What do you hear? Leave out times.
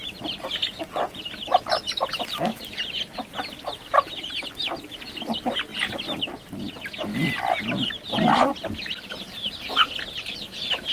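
Chickens calling: many short high peeps overlapping without a break, with a few lower clucks here and there.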